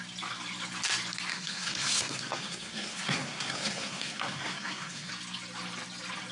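Crackling and crinkling of the thin protective wrapping being peeled off a small plastic power adapter, with a few sharper crackles. Under it runs the steady trickle of an aquarium's water and a low hum.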